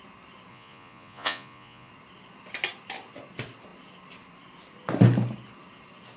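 Metal spoon and spatula knocking against a metal wok: a few sharp clinks, then a heavier knock about five seconds in.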